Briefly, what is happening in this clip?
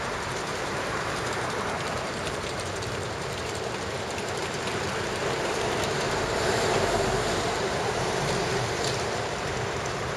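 Steady city street noise.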